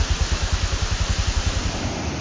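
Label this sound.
rushing water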